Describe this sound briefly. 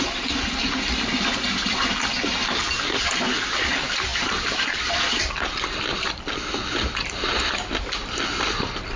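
Close-up sounds of a person eating meat off an ostrich leg bone: wet sucking, slurping and chewing, with many small clicking smacks of the mouth.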